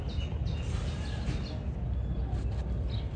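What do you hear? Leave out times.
Small birds chirping on and off, short high chirps scattered through, over a steady low background rumble, with a few light clicks.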